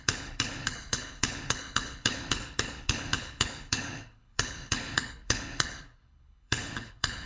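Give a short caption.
Small hammer tapping the bevel of a laminated Japanese plane iron held on a steel anvil.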